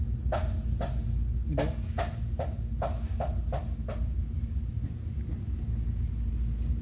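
A tool tapping and prodding at wiring and a plastic connector, about nine light clicks over three or four seconds, coming a little faster toward the end, over a steady low rumble with a faint hum.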